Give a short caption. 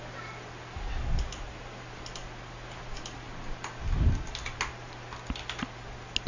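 Computer mouse buttons clicking: scattered single and paired clicks at irregular intervals, over a faint steady electrical hum, with a few soft low thumps.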